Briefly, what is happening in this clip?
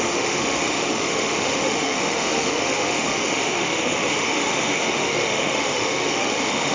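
1949 Spit-Fire A-100 alcohol blowtorch burning, its flame jet giving a steady, loud rushing hiss.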